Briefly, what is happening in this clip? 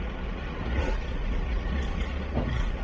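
Tractor engine running as its front loader pushes brush.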